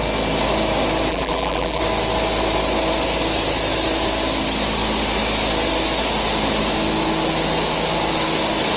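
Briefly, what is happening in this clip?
Sawdust hammer crusher and airflow dryer line running: a steady, loud drone of electric motors and fans, with several steady hum tones over a constant rush of air and material.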